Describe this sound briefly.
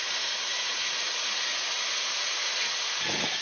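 Chainsaw cutting into a wooden log, running steadily with a high whine and a hiss of chips.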